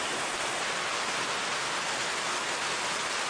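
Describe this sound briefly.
Chicken cutlets sizzling on a cast-iron grill grate over hot coals: a loud, steady hiss with an occasional faint tick.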